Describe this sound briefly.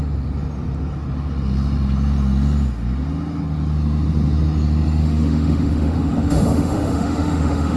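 Heavy diesel truck engine running steadily.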